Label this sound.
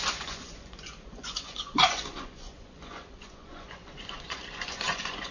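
spoon and bowl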